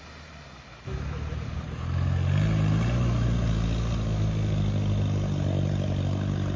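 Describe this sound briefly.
A vehicle's engine pushing through deep floodwater at a ford.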